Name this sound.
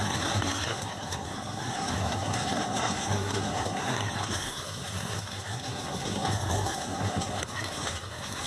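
frying food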